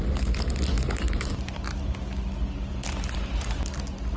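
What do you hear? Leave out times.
Crisp crunches of someone biting into and chewing a breaded, deep-fried croquette held in a plastic bag, with the bag crinkling.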